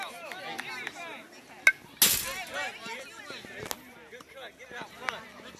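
Overlapping chatter of children's and spectators' voices at a youth baseball game, with a sharp click about one and a half seconds in and a short loud rush of noise just after it.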